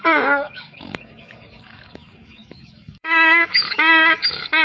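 Donkey braying. A bray falls away in the first second, then after a pause of about two and a half seconds broken by a single click, a new bray starts with quick alternating high and low hee-haw notes, about three notes every two seconds.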